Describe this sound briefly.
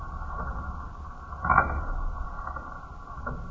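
Fire in a wood-stove firebox burning paper against logs: a steady, muffled low rumble of flames with scattered crackles.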